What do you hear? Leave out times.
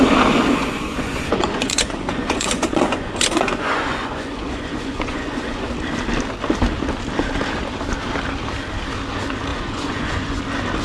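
Mountain bike rolling along a dirt singletrack.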